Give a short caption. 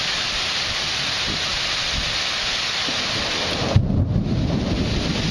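Steady rushing hiss of thunderstorm wind through trees.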